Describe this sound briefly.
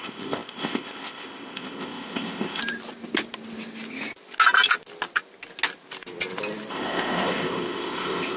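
Rusty iron railroad spikes and a metal paint can clinking and knocking as they are handled and set down on a wooden stump, a string of sharp clicks. Later, liquid is poured from a plastic bucket into the metal paint can, a brief splashing rush.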